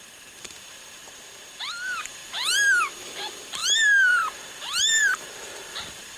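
Newborn kitten, about eight hours old, mewing as it is picked up by hand. There are about four high, thin cries, each rising and then falling in pitch, starting about one and a half seconds in.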